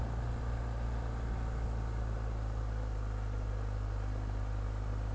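BMW R1250 GS Adventure's boxer-twin engine running steadily while riding on a gravel road, mixed with a steady rush of road and wind noise.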